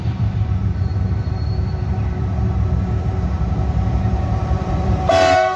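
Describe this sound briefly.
A freight train of covered wagons rolling past with a steady rumble and rhythmic wheel clatter over rail joints.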